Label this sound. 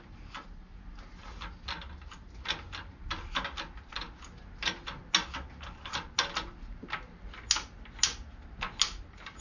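gears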